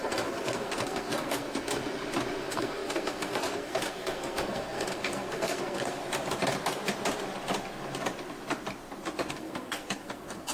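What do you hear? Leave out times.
KM1 Gauge 1 (1:32) model of DR steam locomotive 18 201 running on model track through a tight curve: a steady whirr from its drive, with many small irregular clicks and rattles from the wheels on the rails.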